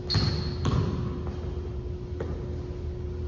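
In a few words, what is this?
basketball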